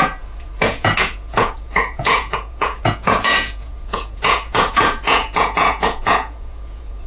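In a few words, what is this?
wooden spoon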